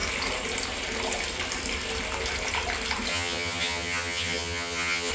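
Steady rushing background noise with a faint steady hum, and a few faint light clicks.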